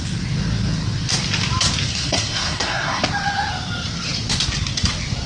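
A short-handled blade chopping into soil and weeds in irregular sharp strikes, about eight of them, over a steady low rumble. A faint bird call comes about halfway through.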